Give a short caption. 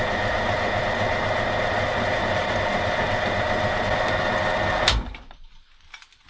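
Motor-driven meat grinder running steadily with a whine as it grinds jelly candy.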